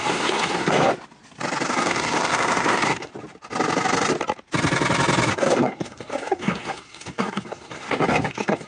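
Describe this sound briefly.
Rapid, irregular knocks and scrapes.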